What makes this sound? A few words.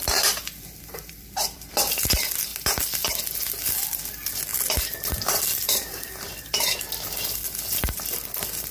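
frying pan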